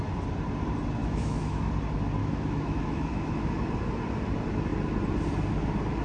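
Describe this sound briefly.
Motor vehicle running.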